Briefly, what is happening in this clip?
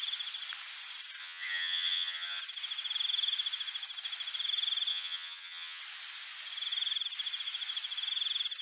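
Insects chirping in a steady, regular pattern.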